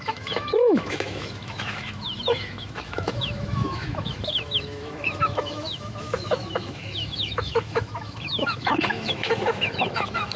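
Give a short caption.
Chickens calling at a trough feeder.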